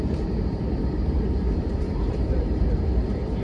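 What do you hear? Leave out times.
Inside the cabin of an Airbus A320-family jet taxiing.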